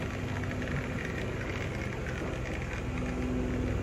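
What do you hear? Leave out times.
00 gauge model pannier tank locomotive running along the track hauling tank wagons: a steady electric motor hum with the fine clicking rattle of the wheels on the rails.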